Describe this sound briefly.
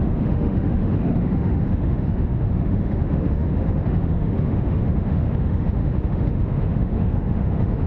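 Steady wind noise: rushing air buffeting the microphone of a camera carried through the air on a tandem paraglider in flight, loud and even throughout, heaviest in the low rumble.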